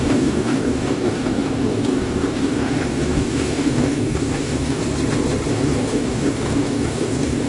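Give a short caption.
Tractor-driven Star 'Tokri Model' deluxe wheat thresher running steadily under load while threshing: the tractor's diesel engine and the thresher's drum, belt pulley and fan make a continuous, even mechanical din.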